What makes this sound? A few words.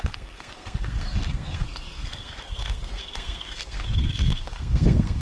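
wind noise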